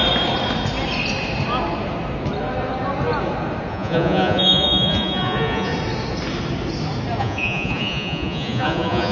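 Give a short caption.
A basketball game: a ball bouncing on the court amid players' and onlookers' indistinct voices calling out, with a few brief high-pitched squeaks.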